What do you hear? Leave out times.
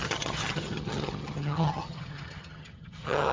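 Mountain bike being ridden down a rough dirt woodland trail: the bike rattles and clicks over the ground with steady tyre rumble.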